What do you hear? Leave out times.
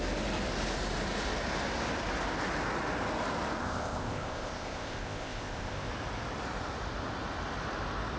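Road traffic passing: cars and heavier vehicles going by one after another, the noise swelling and fading as each passes.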